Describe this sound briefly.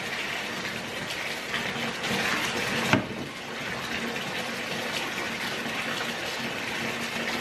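Bathtub faucet running, water gushing into a filling tub.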